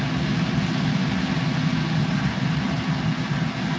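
A steady mechanical drone with a strong low hum, picked up by a participant's open microphone on a video call; it cuts off near the end.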